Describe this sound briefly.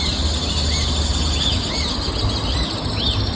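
Common swifts screaming in a dense, continuous chorus of short high calls.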